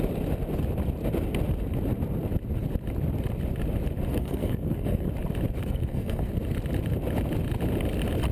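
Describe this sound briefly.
Mountain bike descending a rough stone-slab and rock trail: a steady, loud rumble of wind buffeting the microphone, mixed with the bike rattling and clattering over the stones.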